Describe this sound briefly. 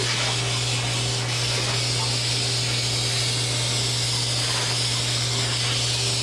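Aerosol spray-paint can hissing in long passes over a car hood, cut by short pauses between passes, over the steady low hum of an air mover.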